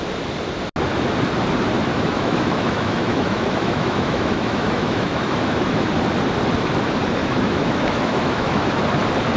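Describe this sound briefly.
Waterfall rushing steadily: a dense, even noise of falling water.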